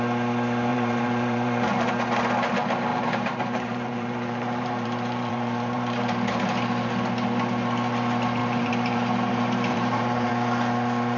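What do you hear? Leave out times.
Benchtop drill press running with a steady motor hum while a bit drills out the hole in a bracket clamped in the drill-press vise, with cutting oil on the work; the cutting adds rougher noise at times.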